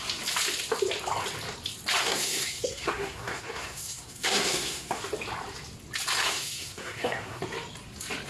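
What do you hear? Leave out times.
Water scooped from a bucket and thrown over a motor scooter by hand, in repeated splashes that hit the bodywork and run off onto a tiled floor.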